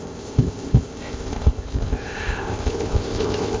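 A handheld microphone being handled as it is passed to a table, giving several irregular dull low thumps over a steady hum.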